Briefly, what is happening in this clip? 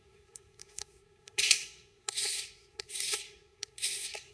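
A cat hissing at a toy snake: a string of short hisses with sharp clicks between them.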